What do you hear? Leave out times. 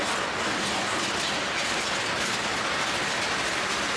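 Freight cars of a long mixed manifest freight train rolling slowly past. The wheels clatter steadily over the rail joints.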